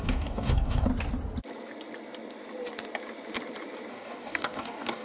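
Light, irregular clicks and taps of hands and channel-lock pliers on the brass valve fittings as the plastic pre-filter is threaded back into a tankless water heater.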